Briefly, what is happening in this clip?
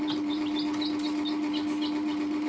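A steady machine hum on one unchanging tone, with young chicks peeping in short scattered runs over it.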